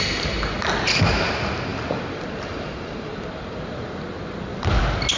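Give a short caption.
Table tennis doubles rallies: the plastic ball clicking quickly back and forth off rubber-faced paddles and the table, in several bursts separated by short pauses between points. Rubber-soled shoes squeak on the court floor with short high chirps as the players move.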